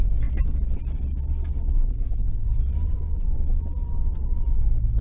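Heavy low rumble of road and wind noise inside a moving car with the driver's window open, with scattered knocks of the camera being handled.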